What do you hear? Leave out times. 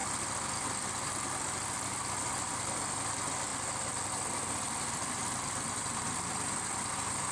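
Small petrol engine of a wooden river passenger boat running steadily, with water and wind hiss.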